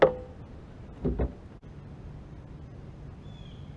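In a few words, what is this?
knocks, bird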